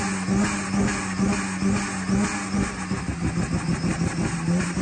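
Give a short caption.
Twin-turbo 13B rotary engine of a 1993 Mazda RX-7 running just after startup.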